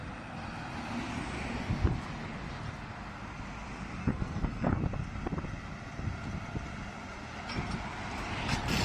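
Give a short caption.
John Deere 9620RX quad-track tractor's diesel engine running as it drives close past, towing a disc harrow, with a lorry passing on the road and wind buffeting the microphone.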